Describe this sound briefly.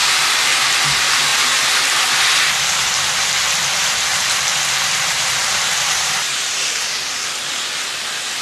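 Beef brisket and cabbage sizzling in a frying pan, a steady hiss that shifts in level several times.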